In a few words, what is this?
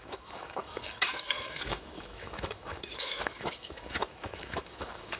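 fork on plate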